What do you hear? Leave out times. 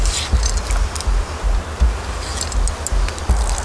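Water poured off from a stainless steel pot of beechnuts, trickling and dripping in uneven spurts. This is the draining step after the float test that separates the hollow, worm-eaten nuts from the good ones.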